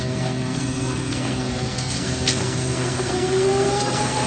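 Small child's mini dirt bike riding along, its motor a steady hum with a whine that glides up in pitch about three seconds in and eases off near the end.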